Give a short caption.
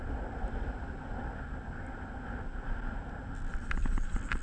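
Strong wind buffeting the microphone, a steady low rumble.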